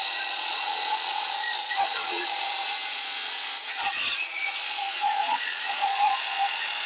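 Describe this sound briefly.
Handheld power saw cutting notches into a pine 2x4 frame.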